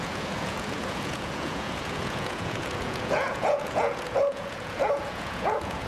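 Young dog barking repeatedly at a protection helper in a hold-and-bark, short sharp barks about twice a second starting about halfway through, over a steady background hiss.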